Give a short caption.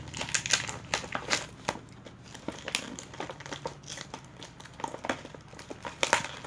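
Paper crinkling and rustling in quick, irregular crackles as hands dig into and unwrap a paper gift bag.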